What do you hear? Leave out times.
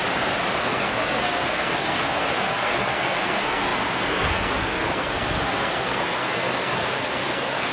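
Cockermouth River water rushing steadily through a granite gorge.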